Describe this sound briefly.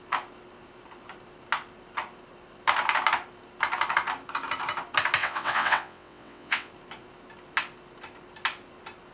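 Typing on a Unicomp UltraClassic buckling-spring keyboard. A few separate keystrokes come first.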